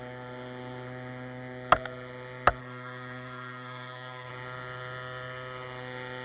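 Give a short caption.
Motor of a homemade motorized surfboard running steadily under way, a constant buzzing hum with water rushing past.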